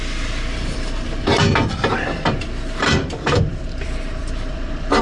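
Metal tools being handled: a few sharp clinks and clanks, some ringing briefly, spread over several seconds.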